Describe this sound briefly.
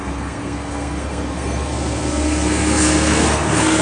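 Heavy road traffic from a convoy of trucks hauling armoured vehicles on trailers.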